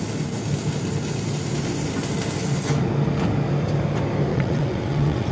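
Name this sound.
chipping hammer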